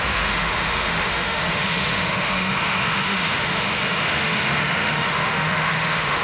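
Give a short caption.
Boeing 787-10's turbofan engines running steadily at low power as the airliner taxis, an even jet whoosh and rumble with no spool-up.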